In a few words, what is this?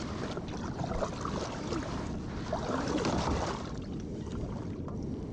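kayak paddle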